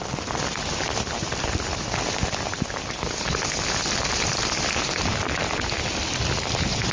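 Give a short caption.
Torrential rain beating down on a flooded street and pavement.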